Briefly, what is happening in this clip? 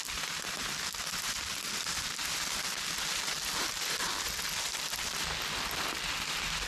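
Small stick campfire crackling, with frequent sharp pops over a steady hiss, while a trout cooks directly on its coals.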